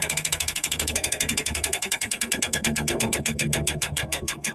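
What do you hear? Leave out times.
Hope Pro 2 Evo rear hub freewheeling.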